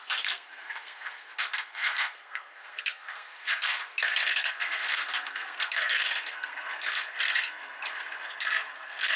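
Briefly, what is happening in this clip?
Glass marbles rolling and clattering through a plastic marble run: rumbling round funnel bowls, knocking against each other and the track, and dropping through chutes, with many sharp clicks.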